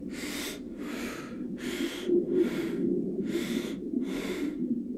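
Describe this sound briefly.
A man's heavy, panicked breathing.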